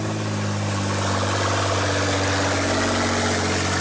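Nissan GT-R's twin-turbo V6 running at a steady idle on its first start after the rebuild. No downpipes are fitted, so the exhaust comes straight off the turbos, loud and unmuffled.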